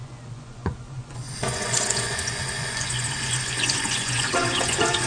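A washbasin faucet's pull-out spray head turned on, water spraying down into the sink basin with a steady hiss. The water starts about one and a half seconds in, after a faint click.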